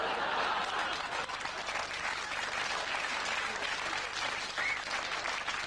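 Audience applause breaking out suddenly all at once and continuing loud and dense.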